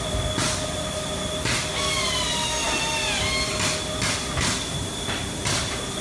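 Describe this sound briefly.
Factory shop noise.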